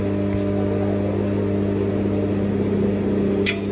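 Steady hum of a running electric motor, even in pitch throughout, with one short sharp click about three and a half seconds in.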